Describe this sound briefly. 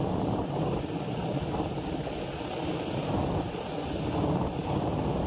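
Helicopter hovering overhead while lifting a load on a long line: steady rotor and engine noise, swelling and easing slightly.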